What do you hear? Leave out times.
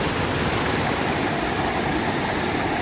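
Mountain stream cascading over granite boulders into pools, a steady rushing of falling water.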